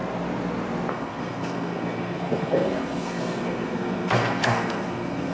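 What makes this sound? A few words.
car door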